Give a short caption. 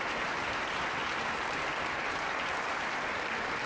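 Audience applauding steadily.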